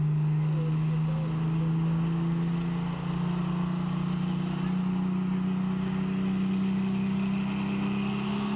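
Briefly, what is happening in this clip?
Diesel engine of a modified pulling tractor running at full power as it drags the weight-transfer sled, black smoke pouring from its stack.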